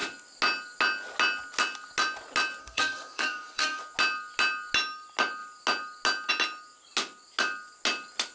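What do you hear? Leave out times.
Hand hammer striking a red-hot froe eye on an anvil to forge-weld it, with the anvil ringing after each blow.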